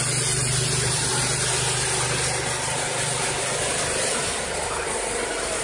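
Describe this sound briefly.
Multi-needle quilting machine running steadily: a continuous mechanical whir with a steady hum and hiss.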